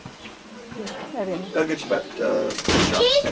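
A young child's voice, without clear words, ending in a loud, high-pitched squeal near the end.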